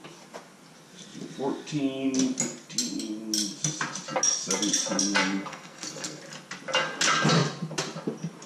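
Metal parts and hand tools clinking and clanking in a quick, irregular series of sharp knocks as a steel snow-plow mount bracket is assembled, busiest in the second half.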